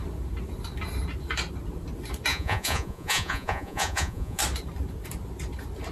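A ring light being fitted onto a tripod head by hand: a scattering of light clicks and taps, the sharpest about three quarters of the way through.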